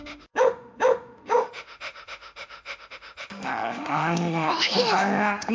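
A dog barking three times, about half a second apart, followed by quick, even panting; a louder wavering pitched sound takes over for the last two seconds.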